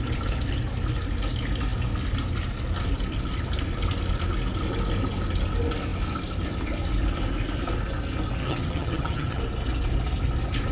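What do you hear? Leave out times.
Water from a stone wall fountain trickling steadily into its basin.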